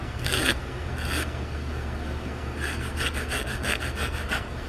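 Hand file strokes on a Luger's wooden grip: two slow strokes in the first second and a half, then a quick run of about eight short strokes from about three seconds in. The file is taking off the high spots shown by black transfer marks to fit a repair into the chipped grip.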